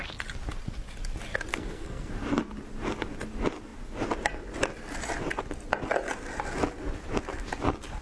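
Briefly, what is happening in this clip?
Close-miked crunching of frozen flavoured ice chunks being bitten and chewed, a dense crackle that goes on without a break.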